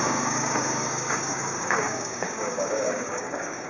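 Thin roti dough being flung and slapped a few times against a steel counter as it is stretched, over a steady hiss.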